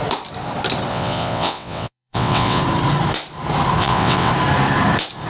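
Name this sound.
hammer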